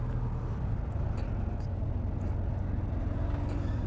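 Motorcycle engine running at a steady pace while riding, a continuous low hum with road and wind noise.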